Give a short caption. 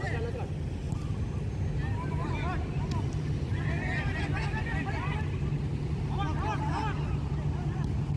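Footballers' distant shouts and calls during a training drill, with a few sharp knocks of a football being kicked, over a steady low rumble.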